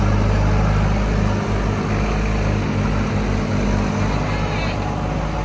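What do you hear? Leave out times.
Diesel engines of a JCB 3DX backhoe loader and a Tata tipper truck running, the backhoe's engine changing speed in steps as it works its front loader bucket.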